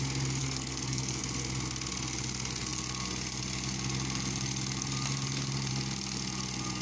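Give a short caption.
Red Roo SP5014 ETRX 33 hp tracked stump grinder running hard, its cutter wheel grinding into a liquidambar stump.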